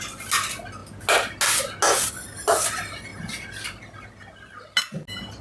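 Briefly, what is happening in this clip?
A metal spatula scraping and tapping against a metal cake turntable while chocolate cream is spread and smoothed on a cake: scattered sharp clinks and knocks between stretches of soft scraping.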